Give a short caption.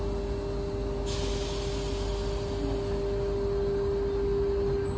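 Sydney Trains electric double-deck passenger train pulling slowly out of the platform: a steady hum from its running gear over a low rumble.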